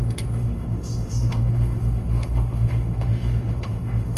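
A few scattered light clicks of an Allen key and the drain plug being worked loose on a Volvo Penta sterndrive's gear case, the sharpest click near the end, over a steady low hum.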